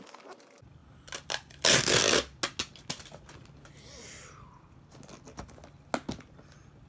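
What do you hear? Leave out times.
Paper and cardboard being handled: a sheet rustling and crinkling.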